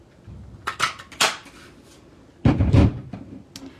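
Hand-held craft paper punch clicking as it is pressed and cuts a shape out of cardstock, the sharpest click about one and a half seconds in. About three seconds in, a heavier knock, the loudest sound, as the punch is set down on the table.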